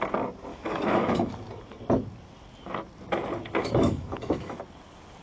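Knocking and rubbing sounds in a rowing boat: a few scraping bursts, then two sharp knocks about two and four seconds in, with smaller knocks between.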